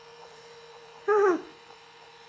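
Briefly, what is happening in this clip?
A small battery-powered toy motor hums steadily.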